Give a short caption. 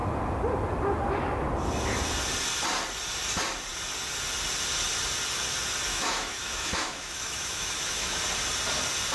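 LV-class 2-10-2 steam locomotive hissing steam.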